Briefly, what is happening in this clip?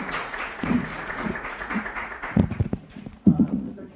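Audience applauding.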